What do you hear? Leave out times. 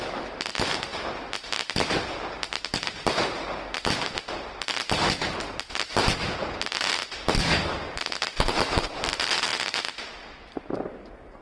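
Black Cat Triple Threat 25-shot, 18 mm Roman candle cake firing.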